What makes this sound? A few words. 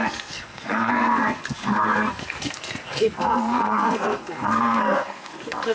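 tiger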